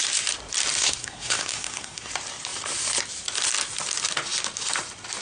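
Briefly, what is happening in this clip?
Paper rustling and crinkling as handmade journal pages, paper tags and ephemera are handled and turned, in a string of irregular rustles.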